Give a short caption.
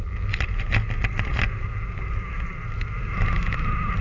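Danchee RidgeRock RC rock crawler's electric motor and gears whining as it drives through snow, the pitch rising and falling with the throttle. Heard from the onboard camera, with a low rumble and frequent knocks as the truck bounces along.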